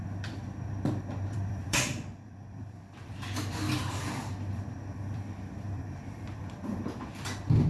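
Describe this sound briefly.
A gas stove burner being lit under a wok: a sharp click.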